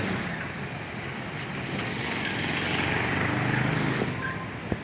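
A motor vehicle passing on the street: a steady engine and road noise that swells to its loudest about four seconds in, then drops away. One sharp click near the end.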